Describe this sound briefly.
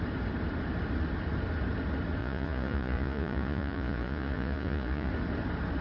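A steady low rumble with an even hiss above it, unchanging throughout.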